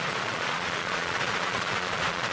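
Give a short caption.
Steady rushing of running water with no breaks or rhythm.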